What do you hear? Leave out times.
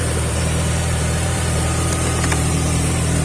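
Ford Mondeo's 1.8-litre Duratec HE (CHBB) four-cylinder petrol engine idling steadily.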